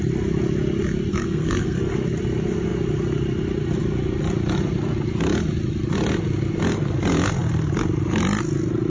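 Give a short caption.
ATV engine running hard at fairly steady revs, with scattered short clattering knocks over it.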